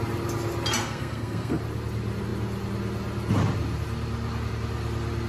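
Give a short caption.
Rotary packer of a 2003 Hino Dutro garbage truck running off the diesel engine's hydraulics after its rear control button is pressed.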